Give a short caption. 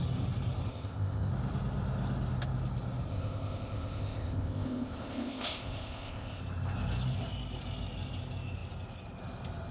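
Scania 164L 580's V8 diesel on a straight-through open exhaust, heard from inside the cab while the truck is driven, pulling hard and easing off several times with a deep, loud exhaust note.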